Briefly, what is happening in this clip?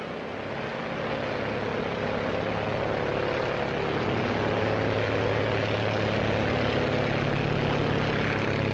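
Single-engine propeller aircraft's piston engine running steadily at high power during take-off and a low pass.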